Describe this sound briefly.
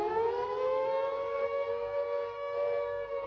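A siren sounding one long wail.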